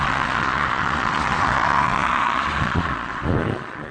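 Boeing 787-9's GEnx-1B turbofan engines running at taxi power, a steady jet-engine rush, with wind buffeting the microphone. The level drops about three and a half seconds in.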